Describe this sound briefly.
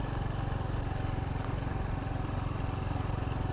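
Honda Pop 110i's small single-cylinder four-stroke engine running steadily at low revs, with no revving up or down.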